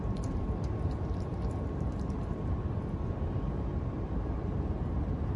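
Steady low background rumble with a faint steady whine. Over it come faint crisp clicks of a lemur biting and chewing a raw sweet potato, mostly in the first two seconds, and a short hiss near the end.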